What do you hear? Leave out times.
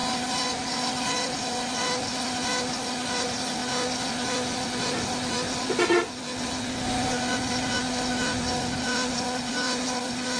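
CNC wood router carving wood: a steady spindle whine over the hiss of the bit cutting.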